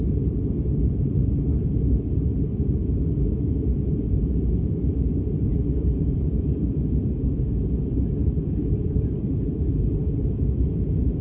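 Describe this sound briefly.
Steady low rumble of an airliner in flight heard from inside the cabin: engine and airflow noise, unchanging throughout.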